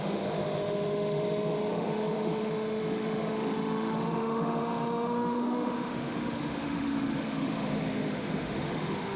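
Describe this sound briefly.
Aprilia Tuono V4 1100 Factory's V4 engine running through an Akrapovic exhaust while being ridden. The revs climb and fall several times.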